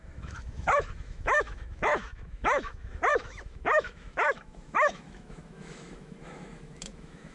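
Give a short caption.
Border collie barking.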